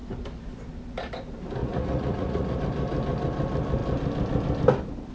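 Janome electric sewing machine stitching a seam in a jacket sleeve for about three seconds, starting about one and a half seconds in, then stopping with a sharp click.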